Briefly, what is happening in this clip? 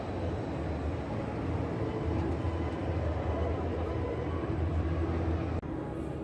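Spinning amusement park ride running in a large indoor hall.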